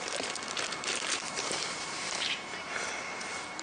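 Hands digging in loose, mulchy garden soil to pull out a dandelion by its tap root: faint crackles and rustles, with a sharp click about half a second in. Most of the crackling falls in the first second and a half, with only a low rustle after.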